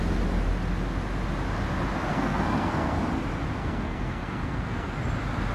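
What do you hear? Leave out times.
Distant road traffic.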